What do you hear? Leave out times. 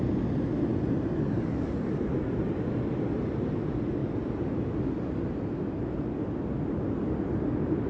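Steady rush of surf breaking on a sandy beach.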